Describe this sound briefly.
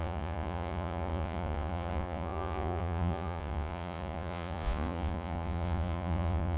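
Diesel engine of a Claas Torion 1914 wheel loader running under load and rising and falling in pitch as it scoops and tips chopped maize, over a heavy truck's engine idling.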